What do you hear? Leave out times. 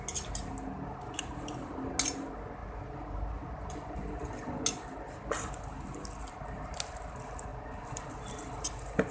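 Metal fork and spoon clicking and scraping in a paperboard takeout box while stirring saucy palabok noodles, with irregular wet, sticky mixing sounds. A faint steady hum runs underneath.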